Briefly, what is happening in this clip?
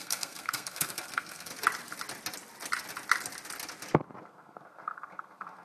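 Rainwater overflowing from a blocked hopper and split downpipe, splashing and spattering down a brick wall as a dense crackle of drops.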